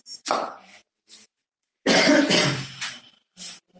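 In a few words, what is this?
cough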